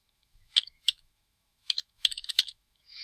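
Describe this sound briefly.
Typing on a computer keyboard: several short bursts of quick keystrokes with pauses between them.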